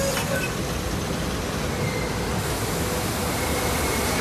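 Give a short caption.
SEPTA Silverliner IV electric commuter train running past at close range, with steady rolling rumble.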